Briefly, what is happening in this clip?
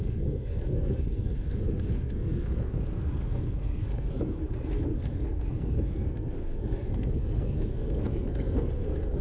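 Wind rushing over the microphone of a bike-mounted camera on a cyclocross bike ridden at speed, a steady low rumble, with occasional short clicks and rattles from the bike on the rough course.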